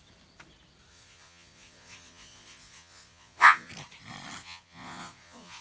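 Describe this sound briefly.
Pomeranians barking and growling as they wrestle in play.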